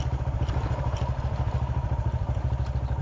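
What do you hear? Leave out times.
Motorcycle engine running at low revs as the bike rolls slowly over a rough dirt track, a steady rapid pulsing.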